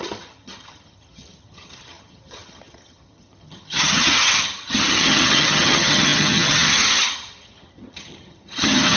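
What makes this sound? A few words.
cordless drill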